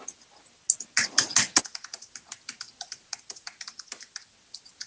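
Typing on a computer keyboard: a burst of louder key clacks about a second in, then a run of light, quick keystrokes.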